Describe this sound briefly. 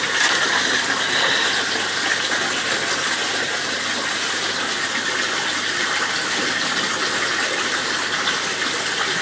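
Steady splashing gush of water pouring into a koi pond.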